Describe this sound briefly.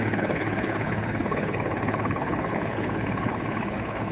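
Helicopter hovering, a steady drone of rotor and engine with a constant low hum.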